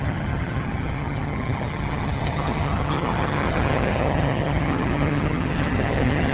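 Steady running noise of a moving vehicle, a low rumble with an even hiss above it.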